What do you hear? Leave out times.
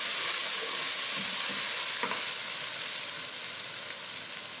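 Chopped tomatoes and green chillies sizzling in hot oil in a metal pot.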